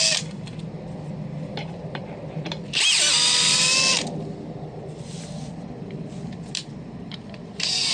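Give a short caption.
Cordless drill-driver driving wood screws through a plywood panel into a wooden crosspiece.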